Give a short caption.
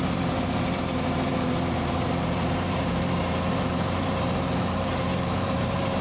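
County 1174 four-wheel-drive tractor's diesel engine running steadily under ploughing load, pulling a four-furrow reversible plough, heard close up from on board the tractor.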